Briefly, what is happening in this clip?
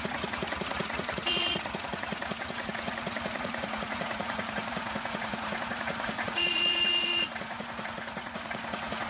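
Old stationary engines running steadily with fast, even firing beats.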